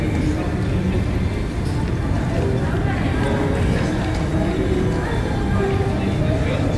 The Lobby of a Liner, North Atlantic Ocean. - Lobby
The main lobby of a liner, the pursers office, the tour office, double staircase two decks high, ceiling four decks high, grand, smart and the social meeting place on the ship. The casino, shops without price tags and the ship's bell are present. You are greeted here when you board the ship and directed to the lifts just along the main concourse. Sometimes a string quartet, pianist or harpist plays. A jumble sale is held on the concourse every week and is packed.
MixPre 3 with 2 x Beyer Lavaliers.
May 2018